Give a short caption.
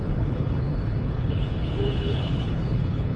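Steady hum of a motorbike engine and surrounding street traffic heard from the rider's seat.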